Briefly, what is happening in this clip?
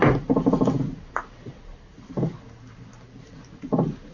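Light knocks and taps of paint pots and paintbrushes against a tabletop.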